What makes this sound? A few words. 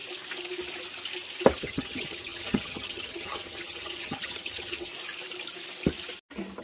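rooster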